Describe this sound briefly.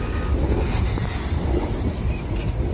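CrossCountry High Speed Train (Class 43 power cars with Mark 3 coaches) rolling past along the platform: a steady low rumble with wheel-and-rail clatter and a few short, thin squeals from the wheels.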